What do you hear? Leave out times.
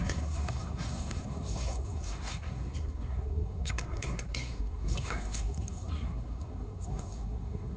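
Plastic wiring-harness connectors being handled and pushed together: scattered sharp clicks and light rustling of wires as a Power Commander V connector is fitted to a fuel injector plug, over a faint low background hum.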